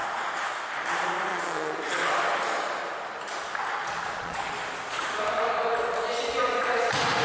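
Table tennis balls clicking off bats and table tops in rallies, several tables going at once, the hits coming in a quick irregular run and ringing in a large gymnasium.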